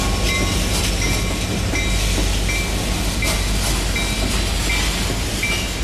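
Freight cars of a passing train, centerbeam flatcars loaded with lumber, rolling by on steel wheels. A steady heavy rumble carries a regular clack a little faster than once a second as the wheels cross the rail joints.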